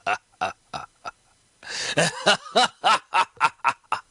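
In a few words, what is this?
laughter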